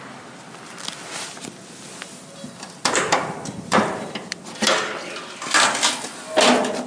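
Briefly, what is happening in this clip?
Latch and door of an aluminum trailer tool box being worked open by hand.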